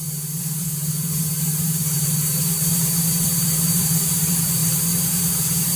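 Light aircraft in cruise: a steady engine and propeller drone with airflow hiss, growing louder over the first three seconds and then holding level.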